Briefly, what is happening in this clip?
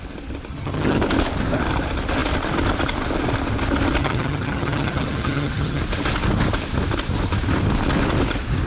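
Riding noise from a Cube 29-inch mountain bike on a wet trail: tyres running over the ground.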